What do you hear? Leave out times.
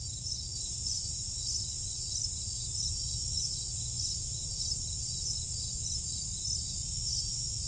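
A chorus of crickets chirping steadily, a high-pitched, evenly pulsing trill, over a faint low rumble.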